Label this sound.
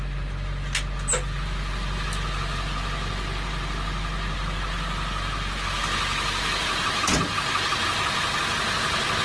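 truck engine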